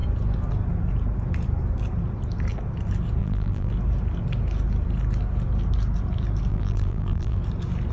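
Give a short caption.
A dog chewing and mouthing cooked rice from a plate: irregular small wet clicks and smacks throughout, over a steady low background hum.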